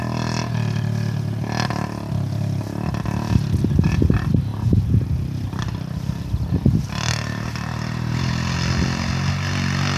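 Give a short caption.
A small petrol engine running at a distance, its pitch wavering a little.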